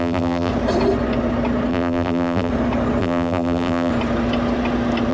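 Semi-truck engine idling with a steady hum, under a regular, light ticking.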